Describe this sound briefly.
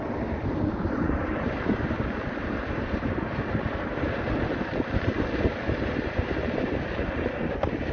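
Wind buffeting the microphone over steady road-traffic noise.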